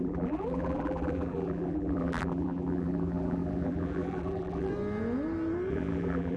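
Several motorcycle engines revving at once, their pitches climbing and falling and overlapping, with one short sharp crack about two and a half seconds in.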